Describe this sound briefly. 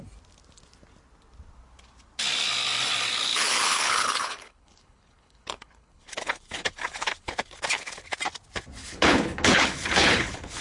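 Sped-up woodworking sounds: scattered knocks of pine boards being handled.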